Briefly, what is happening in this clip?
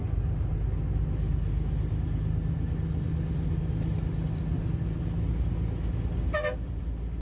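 A bus engine running, heard from inside the driver's cabin, with a faint whine that rises as the bus picks up speed.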